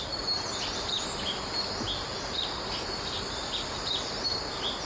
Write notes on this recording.
Early morning on the farm in the mountains, Bird cry, Insect noise, Stream sound, Zoom H6+ Rode NT4